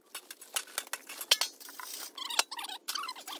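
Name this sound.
camp gear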